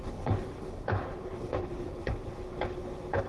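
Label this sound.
axe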